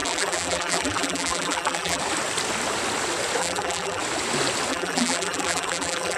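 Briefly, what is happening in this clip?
Shallow rocky stream rushing steadily over stones.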